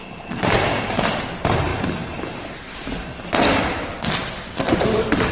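Goalball with bells inside, rolling and bouncing across a hard sports-hall floor in several sharp thuds, mixed with the thumps of players diving onto the floor to block it. A referee's whistle sounds near the end, signalling a goal.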